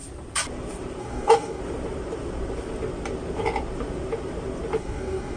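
Scattered light clicks and taps of painted 3D-printed plastic parts being handled and fitted together, about four in all, the loudest about one and a half seconds in.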